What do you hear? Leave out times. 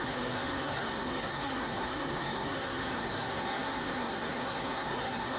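Citizen Cincom A20 VII Swiss-type CNC lathe running: a steady whir and hiss with several high whining tones.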